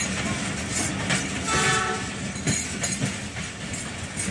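Train running past, a steady rumble of wheels on the track with clattering knocks, and a short held tone about two seconds in.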